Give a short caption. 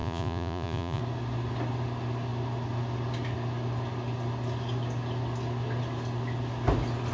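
Small splashes and clicks of plastic bath toys handled in bathwater, over a steady low electric hum.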